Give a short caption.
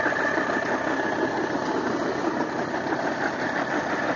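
Vintage tractor engine running steadily under load, turning a long flat drive belt that powers a threshing machine.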